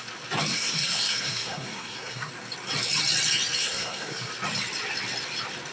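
Electric dough roller (sheeter) running, its metal rollers working a sheet of bread dough. It gets louder in two spells, about a second in and again around three seconds in.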